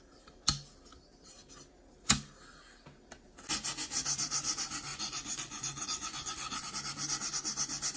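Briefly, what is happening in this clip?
A sharpening stone on a KME guided-rod sharpener is stroked lightly and quickly along the edge of a CPM 20CV steel blade in two runs of even, rasping strokes, as a very light pass to knock down the burr. A few sharp clicks come in between.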